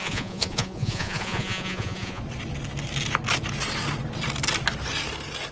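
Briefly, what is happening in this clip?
Scissors snipping along the edge of a large paper sheet, with the paper rustling as it is handled.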